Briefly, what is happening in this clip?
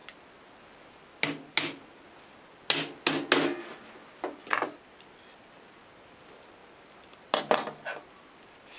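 Scattered clusters of sharp wooden knocks with some rubbing and scraping, over a low steady hiss: wooden slats being pressed and tapped into the square mortises of a screen rail.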